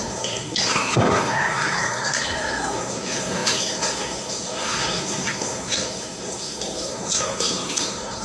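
Close-up eating sounds: a ceramic mug knocks down onto the table about a second in, followed by scattered wet mouth clicks and smacks as food is chewed.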